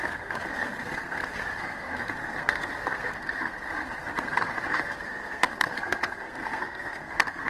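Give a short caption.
Toboggan sliding fast down a packed-snow run: a steady scraping hiss from the runners on the snow, with constant small clicks and rattles.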